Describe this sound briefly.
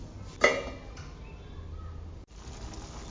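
A metal spoon stirring noodles in a metal kadai, with a few sharp clanks of metal on the pan.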